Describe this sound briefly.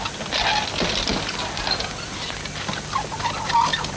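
Small animals moving about: brief, irregular squeaks and chirps among light pattering clicks.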